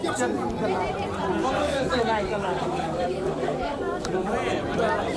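Several people talking over one another at close range: busy overlapping chatter from a crowded group.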